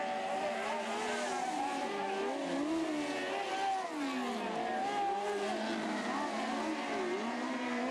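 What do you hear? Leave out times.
Several open-wheel dirt-track race cars running hard around the oval. Their engines overlap and rise and fall in pitch as they go into the turns and come back on the throttle.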